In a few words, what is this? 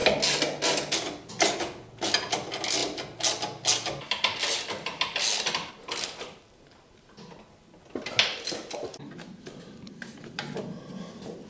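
ratchet wrench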